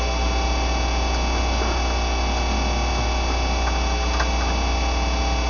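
A steady low hum with a few faint, scattered ticks.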